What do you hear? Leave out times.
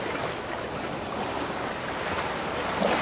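Ocean surf breaking on a sandy beach.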